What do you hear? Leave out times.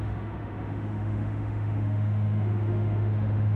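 A steady low hum, slowly growing louder.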